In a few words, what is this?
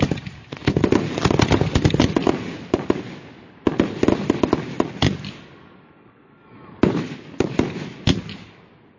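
fireworks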